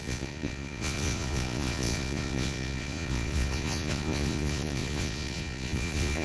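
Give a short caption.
Freight train cars rolling past close by: a steady rumble with the clickety-clack of wheels over rail joints. A faint thin wheel squeal comes and goes.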